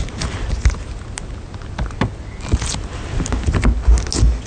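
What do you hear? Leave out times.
Red jelly slime squeezed and handled in the hand, giving quiet, irregular wet clicks and crackles.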